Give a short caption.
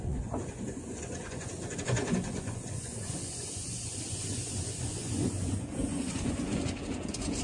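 Automatic car wash heard from inside the car.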